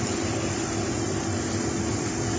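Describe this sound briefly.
Steady mechanical hum with a constant low tone, as of a running kitchen fan or appliance, and a few faint light ticks from a spatula spreading cooked rice in a pan.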